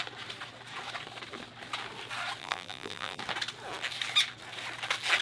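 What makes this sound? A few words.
balloon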